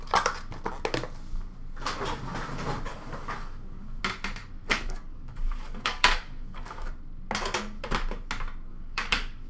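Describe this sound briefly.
Plastic shrink wrap being cut and torn off trading-card boxes, with crinkling and irregular sharp clicks and knocks as the boxes and the card tins inside them are handled.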